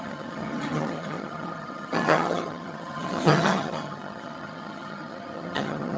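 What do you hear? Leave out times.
Hydraulic scrap metal baler and its loading machinery running with a steady hum.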